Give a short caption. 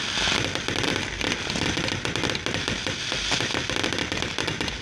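Fireworks display firing a dense barrage.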